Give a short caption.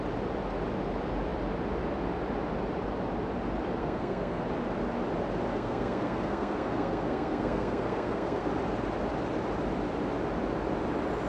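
Steady harbour background: the low, even rumble of tugboat and ship engines mixed with the wash of water and some wind.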